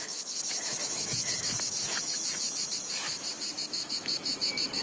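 Insects chirring: a steady, high, fast-pulsing trill that keeps an even rhythm throughout.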